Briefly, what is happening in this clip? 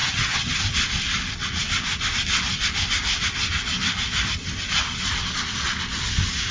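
Wet shoe brush scrubbing a sneaker's upper in quick circular strokes with shoe-cleaning solution: a steady, fast brushing and rubbing of bristles on the shoe.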